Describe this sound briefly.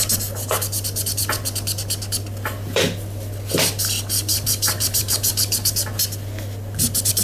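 Felt-tip marker colouring on paper.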